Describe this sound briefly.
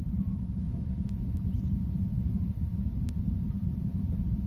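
Steady low rumble of wind buffeting an outdoor nest-cam microphone, with a faint steady hum and a few faint clicks.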